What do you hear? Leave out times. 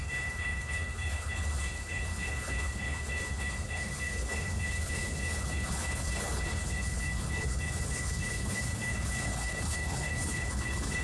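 Freight train of covered hopper cars rolling steadily past the platform: a continuous low rumble of wheels on the rails, with a constant high-pitched tone running over it.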